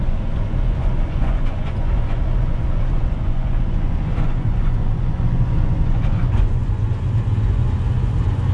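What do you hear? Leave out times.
Farm tractor's diesel engine running steadily, heard from inside the cab, with a combine harvester working close alongside.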